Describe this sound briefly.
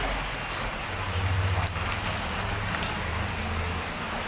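Freshly caught tilapia flopping in a nylon net on river stones: a patter of small wet slaps and clicks.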